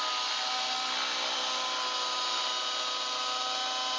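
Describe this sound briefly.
Align T-Rex 700 nitro RC helicopter's glow engine running at high revs with its rotors turning, a steady high-pitched whine.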